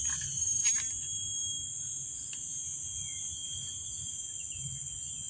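Steady high-pitched insect chorus droning without a break, with a short click about a second in.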